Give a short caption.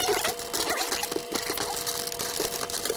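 Hard plastic clamshell blister packaging being cut and pried open with a knife, played in fast motion: a dense run of crackles, snaps and clicks over a steady hum.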